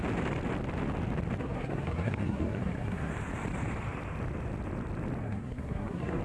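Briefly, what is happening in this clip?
Loud, steady wind noise as air rushes over the microphone of a bicycle-mounted camera while riding.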